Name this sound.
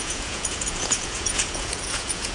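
footsteps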